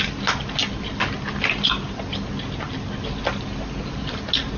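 King crab leg shell cracking and snapping as it is broken apart by hand to free the meat: a quick run of sharp clicks in the first two seconds, then a few scattered clicks.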